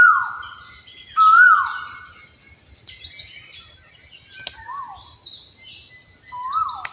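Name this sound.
bird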